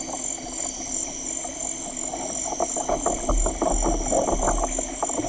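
Amazon rainforest field recording: a steady high-pitched drone throughout, and from about halfway a dense crackling of short clicks over a low rumble.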